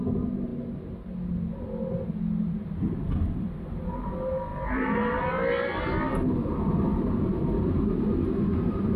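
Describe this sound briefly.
Road traffic from a car driving among motorbikes: a steady engine hum.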